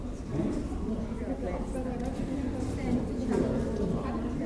Castello, Venezia, Italien - campo ruga
campo ruga, castello, venezia